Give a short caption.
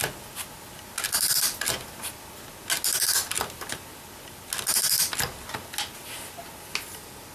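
The clockwork motor of a Bing for Bassett-Lowke LNWR George the Fifth tinplate locomotive being wound with its key.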